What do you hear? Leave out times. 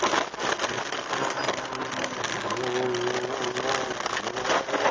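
In-car sound of an Opel Astra GSi rally car's 2.0-litre four-cylinder engine running hard on a gravel stage.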